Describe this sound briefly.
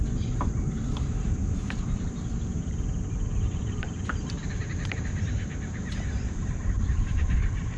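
Steady low rumble of wind and water around a kayak on open water.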